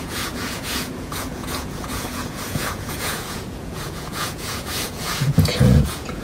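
Pencil sketching on paper: faint, repeated short scratchy strokes of graphite. A brief low voice sound comes about five seconds in.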